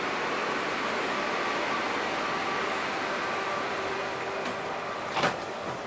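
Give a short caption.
Steady hum inside a new Metrowagonmash 81-775 metro car standing at a platform.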